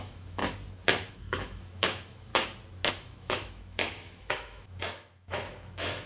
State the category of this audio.
Sound effects > Human sounds and actions